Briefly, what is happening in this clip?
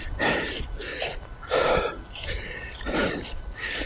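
A walker's breathing and steps on grass, close to the microphone.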